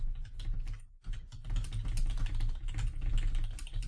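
Fast typing on a computer keyboard: a dense run of keystrokes with a brief pause just after a second in.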